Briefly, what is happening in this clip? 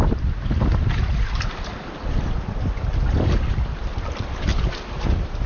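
Wind buffeting an outdoor camera microphone: a heavy low rumble that swells and dips throughout.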